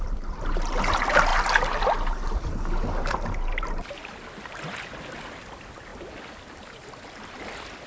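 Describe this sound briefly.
A kayak on the sea: water and paddle sounds, with wind rumbling on the microphone and sharp knocks at times.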